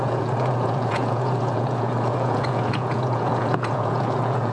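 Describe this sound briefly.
Frigidaire dishwasher running a cycle.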